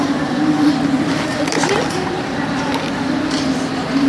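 A steady low droning hum, with two sharp clicks a little before halfway through.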